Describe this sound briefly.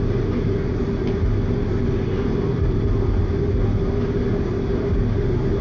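A steady low mechanical drone with an even pitch, with a few faint clicks of metal tools.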